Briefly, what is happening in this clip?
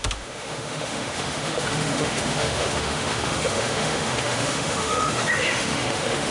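Steady rushing, trickling noise like flowing water.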